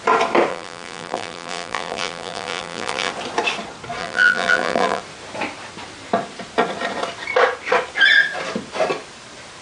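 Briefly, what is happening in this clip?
Screwdriver backing screws out of a wooden table's aprons and metal corner brackets: scattered clicks, small squeaks and metal clinks, with a few sharper knocks.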